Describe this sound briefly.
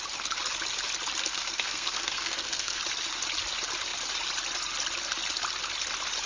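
Water trickling steadily into a small garden fish pond.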